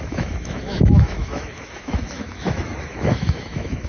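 Footsteps over burned debris, with one heavy low thump about a second in and a few fainter thuds after it.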